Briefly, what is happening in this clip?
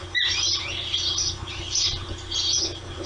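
Ospreys at the nest calling.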